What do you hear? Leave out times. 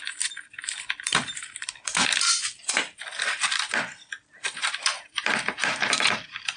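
Circuit boards and wire-harness plug connectors being unclipped and pulled out of a plastic LED headlight housing: a busy run of plastic clicks, rattles and scraping with brief pauses.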